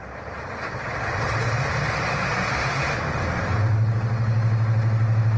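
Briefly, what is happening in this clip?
Napier Deltic two-stroke opposed-piston diesel engines of a British Rail Class 55 Deltic locomotive running.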